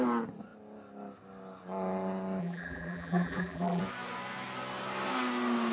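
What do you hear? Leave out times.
Rally car engines at full throttle, revving hard and climbing through the gears, several cars one after another.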